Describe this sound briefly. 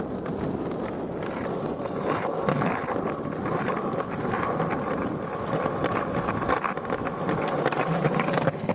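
Skateboard wheels rolling over stone paving slabs, a continuous rumble broken now and then by sharp clacks of the board.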